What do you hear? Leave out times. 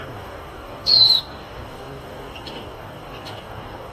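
Small songbirds calling.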